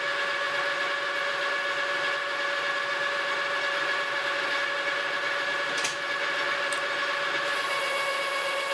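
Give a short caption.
Metal lathe running under a rough turning cut on a round aluminium blank, taking about a tenth of an inch off the outside diameter: a steady whine from the gearing with several even tones.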